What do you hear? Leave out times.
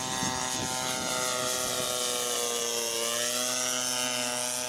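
A radio-controlled plane's 40cc DLE twin-cylinder two-stroke gas engine drones steadily in flight.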